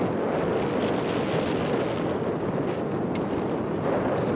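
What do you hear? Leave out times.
Wind rushing over the microphone of a moving motorcycle, a steady loud noise, with the bike's running and road noise underneath.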